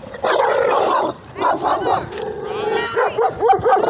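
Dogs barking and yelping in a rapid string of short calls, with a high whine about three seconds in.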